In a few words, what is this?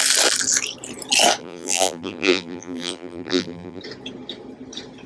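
chewing food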